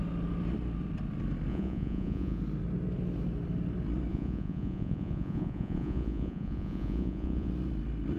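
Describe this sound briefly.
Motorcycle engine running while under way, under a heavy low rumble.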